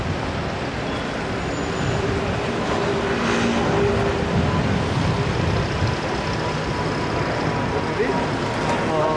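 Steady outdoor city background: road traffic noise with faint, indistinct voices.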